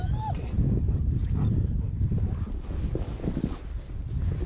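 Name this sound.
dog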